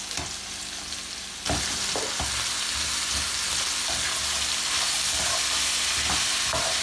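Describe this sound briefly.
Food sizzling in a frying pan while being stirred with a utensil.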